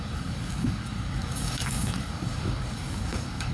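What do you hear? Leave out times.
Scattered small plastic clicks and scratches as a charging cable is handled and plugged into a wall-socket USB adapter, over a steady low rumble.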